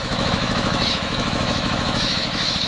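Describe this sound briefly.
Circular saw blade ripping a coconut-palm trunk into planks, driven by belt from a stationary engine that runs steadily throughout.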